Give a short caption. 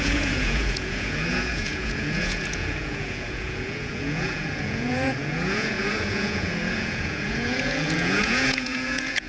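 2002 Blade Striker 600 race snowmobile engine at speed, its pitch rising and falling again and again as the throttle works through the turns, over a steady rush of wind.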